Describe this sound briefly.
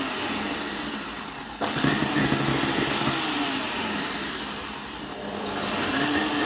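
Kenwood stand mixer running, its whisk beating egg whites, sugar and apricot purée to a foam in a stainless steel bowl. It makes a steady whir.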